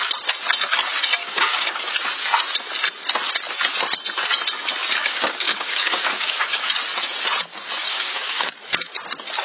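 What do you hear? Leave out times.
Hailstorm: hailstones pelting down in a dense, unbroken clatter of countless small ticks, picked up through a Nest outdoor security camera's microphone.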